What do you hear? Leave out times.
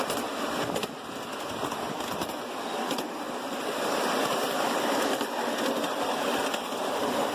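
Ride-on miniature railroad train rolling along its track: steel wheels running and clattering on the rails as a steady rattling rumble full of fine clicks, swelling and easing slightly.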